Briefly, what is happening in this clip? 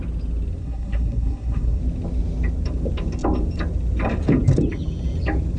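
Wind rumbling on the microphone over a steady low hum, with scattered clicks and rattles from a fishing rod and reel being cast and cranked.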